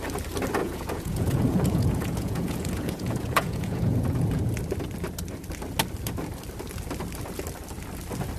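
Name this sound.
rainstorm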